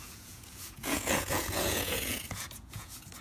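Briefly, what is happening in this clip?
A paper envelope being torn open along its tear strip, with bursts of tearing and rustling paper and short scrapes as the photo inside is handled and slid out.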